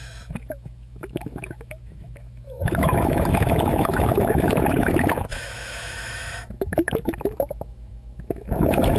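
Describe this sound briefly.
Scuba diver breathing through a regulator underwater.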